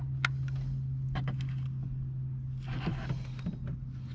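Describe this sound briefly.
Engine oil glugging out of a plastic canister into a plastic funnel, with irregular small clicks and gurgles, over a steady low hum.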